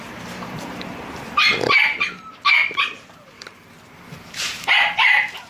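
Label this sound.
puppy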